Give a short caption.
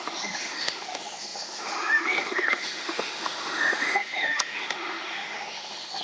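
Birds chirping and calling over a steady outdoor background hiss.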